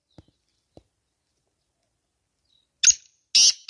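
Black francolin calling: after a few faint ticks, a sharp note about two and a half seconds in, then two loud, scratchy notes in quick succession, the start of its call.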